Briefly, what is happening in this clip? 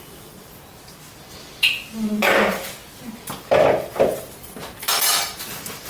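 Metal spoon clinking and scraping against a plate and a serving tray while meatball mixture is scooped and shaped: a run of irregular knocks.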